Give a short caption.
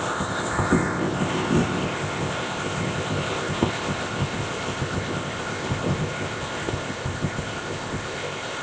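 Kubota DC-105X rice combine harvester running steadily while unloading: its diesel engine and unloading auger driving threshed rice grain out of the spout into a truck bed.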